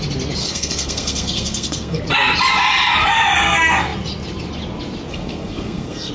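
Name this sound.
rooster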